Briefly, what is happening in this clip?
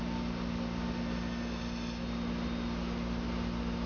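Thermwood M-90 five-axis CNC router spindle running and its cutter routing into stacked MDF: a loud, steady machine noise with a continuous low hum and a higher whine that comes and goes several times as the cut changes.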